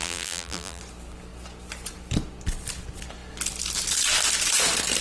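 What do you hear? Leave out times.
Foil trading-card pack wrappers crinkling and tearing open as packs are opened and the cards handled.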